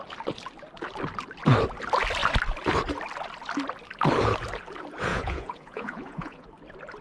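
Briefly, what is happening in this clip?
A person swimming in a lake: irregular splashing and sloshing of water close to the microphone at the water's surface, stroke after stroke.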